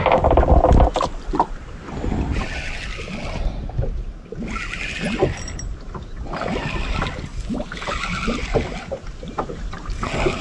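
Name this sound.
boat hull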